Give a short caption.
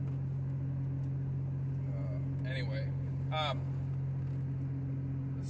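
Steady low engine and road drone heard inside a vehicle's cab.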